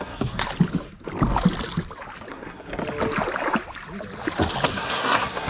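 Water splashing and sloshing as a hooked catfish thrashes at the surface beside a boat and is netted, with scattered knocks and rattles from the landing net and boat.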